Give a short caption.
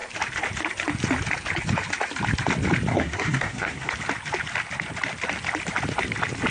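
A hooked barbel (sharptooth catfish) thrashing at the water's surface on the line.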